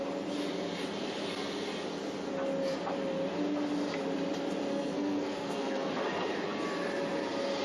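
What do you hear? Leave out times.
Hitachi 850 excavator's engine and hydraulics running steadily under work, heard from inside the cab, with a steady whine over the engine noise.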